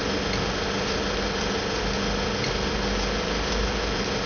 köln, filmpalette - film projector and spool
24.03.2009 21:30 projector running, film spool hits unwinding movie periodically.